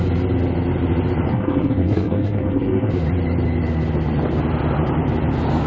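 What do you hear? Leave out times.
Motorbike engine running at a fairly steady pitch while riding along, with road noise underneath.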